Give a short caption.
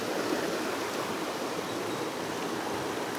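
Mountain stream water running steadily, an even rushing noise with no distinct splashes.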